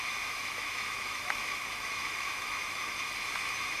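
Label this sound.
background hum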